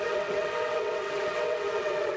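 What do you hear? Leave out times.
Steam locomotive chime whistles blowing over the rumble of passing rail cars.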